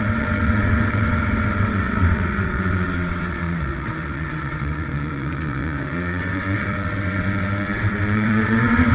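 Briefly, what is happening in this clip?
Snowmobile engine running steadily under way.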